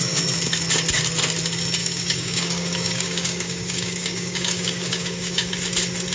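Philips Quickclean HR1863 centrifugal juicer running steadily as it grates sweet lime (mosambi). Its motor hum sits under a dense, rapid patter of clicks from pulp and seeds hitting the spinning sieve basket.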